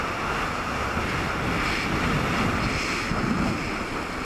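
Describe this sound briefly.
Steady rush of wind buffeting the microphone and water hissing past during a fast ride across open sea.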